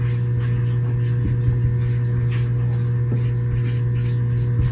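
Dry-erase marker writing on a whiteboard: a run of faint, short, irregular scratches and squeaks as letters are drawn, over a steady low hum.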